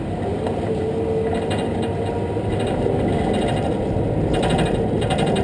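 Truck rolling slowly, its engine and tyre noise picked up close by a camera mounted on the truck's side. A fast rattling clatter comes and goes from about a second in, as it runs onto rough concrete.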